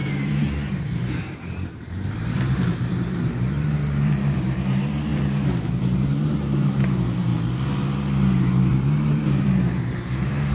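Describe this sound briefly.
A motor running steadily.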